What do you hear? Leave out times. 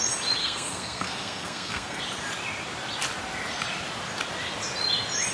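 Many small birds chirping and calling in the forest, short scattered calls throughout, over a steady background hiss, with a few sharp clicks.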